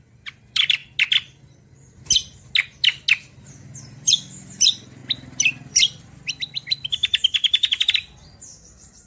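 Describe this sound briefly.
A caged kecial kombo songbird singing hard.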